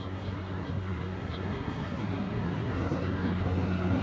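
Diesel engines of an approaching pair of Pacific National NR class diesel-electric locomotives, a steady low hum that grows gradually louder. A few faint bird chirps sound over it.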